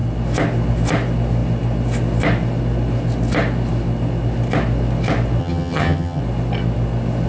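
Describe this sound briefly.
Kitchen knife slicing peeled ginger into thin slivers.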